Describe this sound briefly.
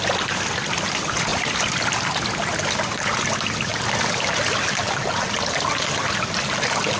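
Steady watery splashing and trickling, dotted with many small slaps, from a dense crowd of orange-red pond fish churning at the surface.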